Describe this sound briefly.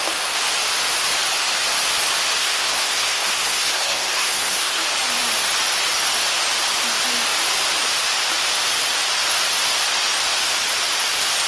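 Night rainforest insect chorus: a steady, high-pitched drone of crickets or similar insects over a general hiss.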